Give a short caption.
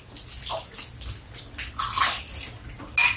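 Metal spoons and chopsticks clinking and scraping against ceramic bowls during a meal.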